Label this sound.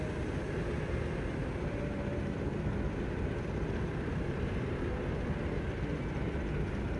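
diesel locomotive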